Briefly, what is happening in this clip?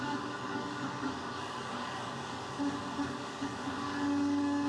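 Tormach 770MX CNC mill roughing an aluminium workpiece on a fourth-axis rotary under coolant spray.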